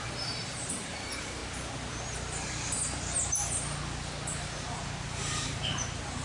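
Golden lion tamarins giving short, high-pitched chirps and squeaks, scattered through, with the loudest cluster about three and a half seconds in. A faint low steady hum runs underneath.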